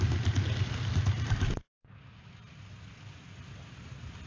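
OO gauge model train running along the track, heard from a camera riding on it: a loud low rumble with many quick clicks from the wheels and rails. It cuts off abruptly about two seconds in, and a much quieter, steady running sound follows.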